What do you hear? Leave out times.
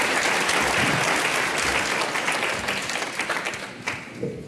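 Audience applause.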